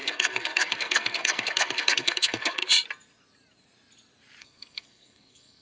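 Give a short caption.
Kirloskar Comet single-cylinder diesel engine being cranked fast by hand without firing: a rapid clatter of clicks that speeds up.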